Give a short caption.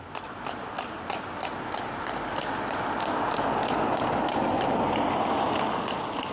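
Hooves of a horse pulling a carriage clip-clopping on the road.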